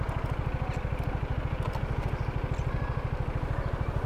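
Zontes 350E scooter's single-cylinder engine idling while stopped, a steady, even, rapid low pulse.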